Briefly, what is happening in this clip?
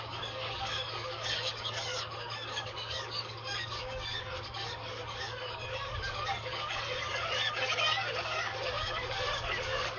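Nesting colony of black-legged kittiwakes calling, many birds at once in a dense, continuous chorus of overlapping nasal cries, over a steady low hum.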